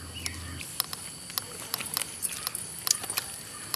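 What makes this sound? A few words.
eating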